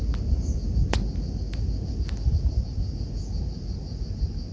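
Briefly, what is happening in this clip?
Open-field ambience: a steady, high, pulsing buzz of crickets over a low wind rumble on the microphone.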